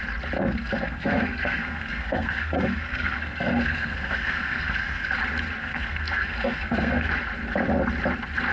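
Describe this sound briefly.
Water rushing and slapping against the hull of a Sprint 15 catamaran under sail, heard through a camera mounted on the hull, with many irregular slaps.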